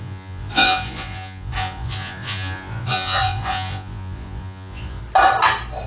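A spatula scraping and tapping against a cooking pot and a plate while spreading masala over fried eggplant slices: a run of short scrapes and knocks, then one sharper knock about five seconds in.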